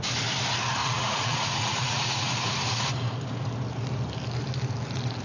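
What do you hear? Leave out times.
Steady low hum of kitchen equipment.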